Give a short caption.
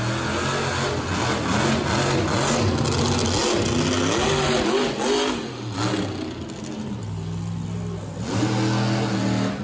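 Monster truck engine revving hard and falling back again and again, its pitch swinging up and down in repeated surges through a freestyle run.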